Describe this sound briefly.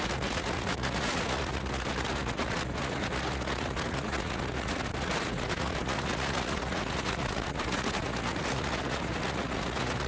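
Honda NC700X parallel-twin motorcycle at road speed: loud, steady wind rush on the microphone over the engine and road noise.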